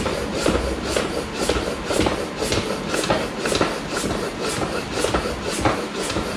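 Floor pump worked in quick, regular strokes, each stroke a short hiss of air, pumping up a folding bike's inner tube. The tyre is being reinflated after being squeezed so that its bead line seats evenly on the rim.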